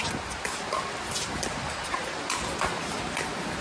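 Pickleball paddles striking the hard plastic ball in a rally: about six sharp pops at uneven intervals, the loudest in the second half.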